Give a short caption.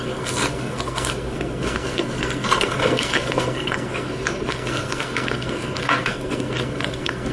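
Close-miked biting and chewing of crispy fried chicken drumsticks: scattered crunches and crackles of the breaded skin with wet chewing between them.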